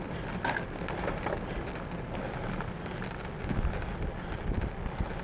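Wind and road noise on a bicycle-mounted camera while riding, with a few sharp knocks or rattles, the loudest about half a second in and another near the end.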